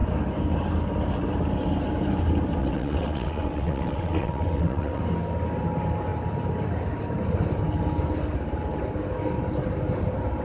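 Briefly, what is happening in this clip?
Machinery of a water-soluble fertilizer production line running steadily: a constant low rumble from motors and processing equipment, with a faint steady whine on top.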